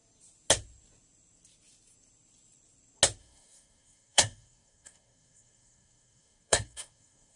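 Large curved knife chopping chicken pieces on a wooden log chopping block: four sharp chops, the last followed closely by a lighter second hit.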